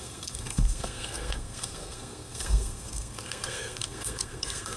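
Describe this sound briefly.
Handling noise from working inside an opened JBL Flip 4 speaker with metal tweezers: scattered light clicks, taps and rubbing of the plastic housing and its wires, with a few louder knocks.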